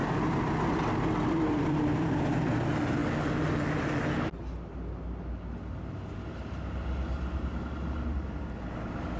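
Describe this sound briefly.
Heavy diesel trucks driving past on a highway: engines running with a low drone and tyre noise on the road. There are three separate passes that cut off abruptly, each growing louder as the truck comes closer.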